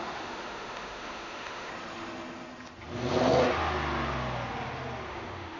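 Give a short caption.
2021 Ford F-150's 5.0L V8 running through a Flowmaster Outlaw cat-back exhaust with a Super 10 muffler.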